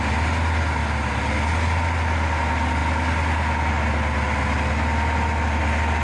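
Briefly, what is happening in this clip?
KrAZ truck's heavy diesel engine running steadily under load as the truck crawls through deep mud.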